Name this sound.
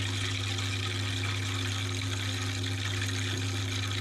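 circulation pump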